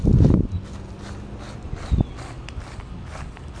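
Gloved hands pressing and brushing wood-chip mulch and soil around a newly set plant clump: a muffled rustling thump just after the start, a short knock about two seconds in, and light crackles of bark chips in between.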